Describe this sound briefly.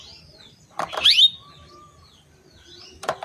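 Female domestic canary calling to a male.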